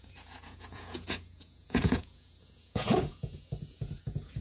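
Close handling noise on a phone's microphone as it is brought right up to a resting cat. Scratchy rustling comes first, then two loud scrapes about one and a half and two and a half seconds in, then a run of quick soft rubbing sounds.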